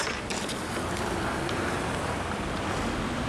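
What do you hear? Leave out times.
Steady low rumble of road traffic.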